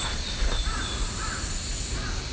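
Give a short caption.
Forest ambience. Birds call in short runs of quick repeated notes over a steady high insect buzz, with scattered footsteps on the path.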